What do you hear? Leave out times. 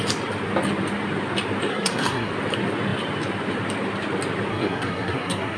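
Close-up eating sounds of a person eating rice and mutton curry by hand.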